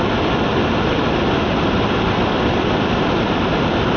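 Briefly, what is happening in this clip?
Solid-fuel model rocket engine burning.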